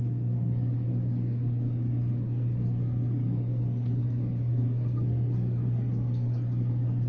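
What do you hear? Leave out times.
Large floor-standing planetary mixer running steadily at low speed, its paddle beating thin cheesecake batter in a steel bowl: an even motor hum.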